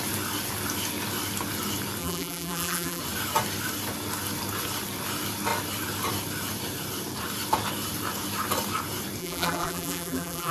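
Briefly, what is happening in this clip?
Wire whisk stirring hot caramel in a stainless steel pan, melting in a lump of butter: a steady sizzle of the bubbling sugar with scattered light clicks of the whisk against the pan.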